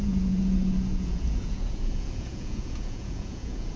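Van engine and tyre noise heard from inside the cabin while driving: a steady low rumble, with an engine hum that fades out about one and a half seconds in.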